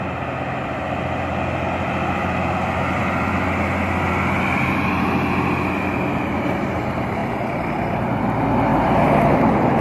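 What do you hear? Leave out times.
Heavy diesel trucks driving past.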